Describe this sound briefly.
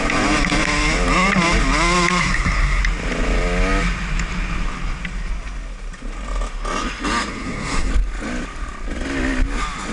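Off-road dirt bike engine revving up and down as the throttle is worked over rough singletrack, with a steady low rumble of wind on the microphone. A few sharp knocks from the bike hitting bumps.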